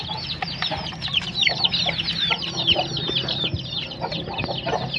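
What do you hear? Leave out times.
A flock of chicks and young chickens peeping without pause in a dense stream of high, falling cheeps, with the odd lower cluck. Scattered sharp taps come from beaks pecking at mash on a plastic plate.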